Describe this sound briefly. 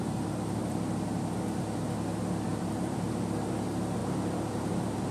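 Toyota Land Cruiser Prado TZ engine idling steadily, warming up after a morning start, inside an enclosed garage.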